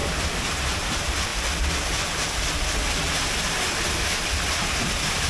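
Waterwheel turning with water falling from it while its piston works the furnace's blast pipe: a steady, gentle mechanical and water noise with a low rumble underneath.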